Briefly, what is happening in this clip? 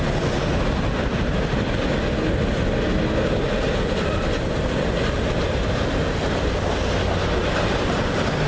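Freight train rolling past.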